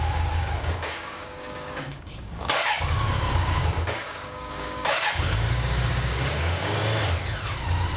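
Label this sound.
motorcycle starter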